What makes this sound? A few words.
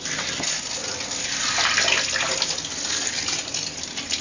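bathtub tap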